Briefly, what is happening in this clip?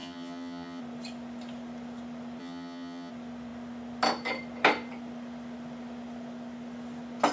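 Scattered sharp clinks of kitchen utensils and a glass bottle being handled.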